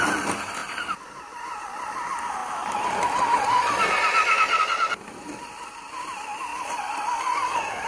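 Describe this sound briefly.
Electric motor and gear drivetrain of an MST CMX scale RC crawler whining, the pitch rising and falling with the throttle, in several stretches that cut off abruptly.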